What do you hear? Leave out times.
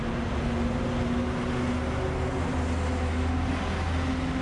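City road traffic running steadily.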